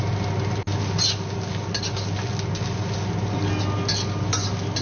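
A metal spatula stirring and scraping food in a wok over a steady sizzle, with several sharp scrapes of the spatula against the pan.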